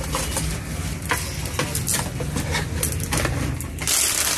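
Handling noise: a steady low rumble with scattered faint clicks and a short rustle about four seconds in.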